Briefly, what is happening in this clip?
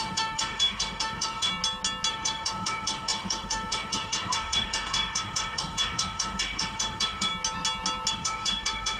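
Steam locomotive simmering with a steady high whine and hiss over a rhythmic low pulsing.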